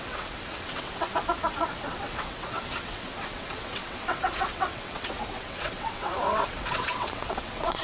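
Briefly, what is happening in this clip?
Flock of domestic hens clucking in short, scattered calls while they peck at a hanging head of lettuce, with frequent sharp clicks of beaks striking the leaves.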